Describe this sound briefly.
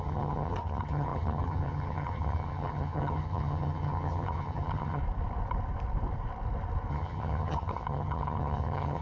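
Wind noise on the microphone of a camera mounted on a moving recumbent trike, over the trike's steady rolling and drivetrain noise.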